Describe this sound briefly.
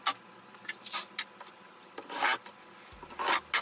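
Irregular knocks, scrapes and metallic jingling of hand tools and screws being handled on a plywood cabinet top, about ten sharp sounds.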